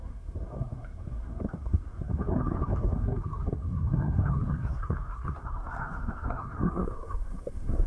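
Underwater sound picked up by a camera in its waterproof housing: a steady, muffled low rumble with many small clicks and pops.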